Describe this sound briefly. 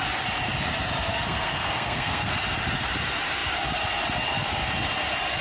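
Agaro volumizer hot-air brush dryer running steadily as it is drawn through hair: a rushing blow of air with a steady motor whine.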